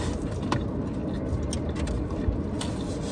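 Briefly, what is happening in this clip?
Steady low rumble of a car idling, heard inside the closed cabin, with chewing and a few soft clicks from handling the sandwiches.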